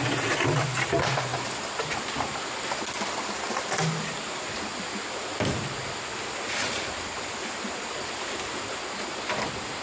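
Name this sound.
rooster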